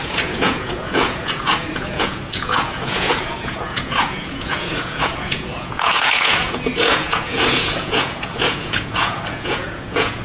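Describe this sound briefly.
A person chewing and crunching crisp raw vegetables, such as long beans, close to the microphone: a steady run of small crunches.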